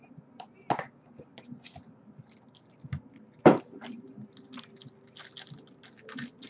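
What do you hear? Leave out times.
Crinkling, clicking and tapping of a cardboard trading-card box and its wrapping being opened and handled.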